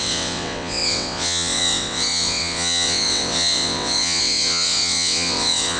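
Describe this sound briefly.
Birds squawking and chirping in a near-continuous, high-pitched chorus with short breaks, over general hall noise.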